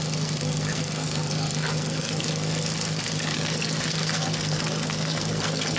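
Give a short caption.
Portable firesport pump engine running hard at a steady high note.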